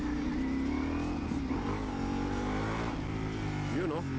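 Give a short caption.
Ducati Multistrada V4 Pikes Peak's V4 engine running at low speed as the bike pulls away from a stop in traffic.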